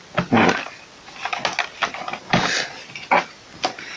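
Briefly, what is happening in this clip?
Irregular light clicks and knocks of hands handling a Toshiba T1800 laptop's plastic case, with a few short scrapes.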